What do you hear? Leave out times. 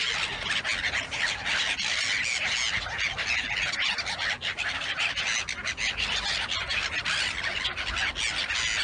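A flock of black-headed gulls calling without pause, many harsh squawking cries overlapping, as the birds crowd in to be fed.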